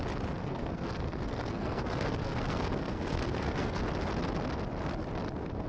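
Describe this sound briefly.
Wind rushing past the open door of a Mumbai local electric train at speed and buffeting the microphone in steady gusts, over the continuous running noise of the train on the rails.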